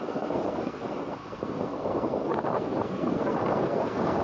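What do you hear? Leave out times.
Heavy wind buffeting on the microphone of a moving motorcycle, with the bike's engine running underneath.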